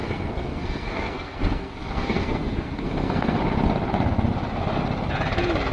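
Black Hawk military helicopter in flight, its rotor and engines running steadily as it manoeuvres, getting a little louder in the second half.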